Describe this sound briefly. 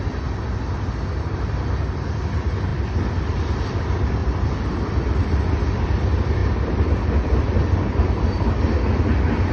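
Train on the tracks below: a steady rumble and clatter of rail cars rolling along, with a faint high wheel squeal now and then.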